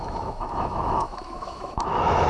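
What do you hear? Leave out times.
Kayak paddle strokes splashing and water rushing along the hull in shallow, rippling river water, swelling and fading with each stroke.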